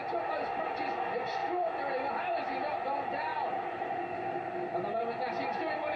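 Boxing broadcast sound: a male commentator's voice over steady arena crowd noise.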